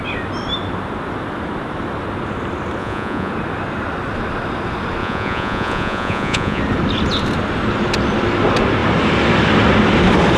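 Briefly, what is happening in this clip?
Electric freight locomotive hauling a long train of hopper wagons, approaching.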